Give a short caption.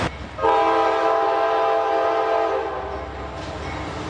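Freight train passing with the steady rumble and clatter of cars on the rails.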